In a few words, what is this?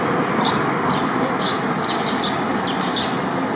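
bird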